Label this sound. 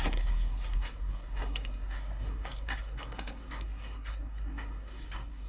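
food bag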